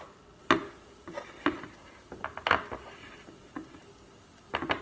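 A metal spoon scraping and knocking against a plate while hummus is spread over it: irregular light clicks and short scrapes, with a quick flurry near the end.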